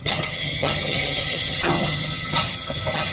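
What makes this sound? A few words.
popcorn machine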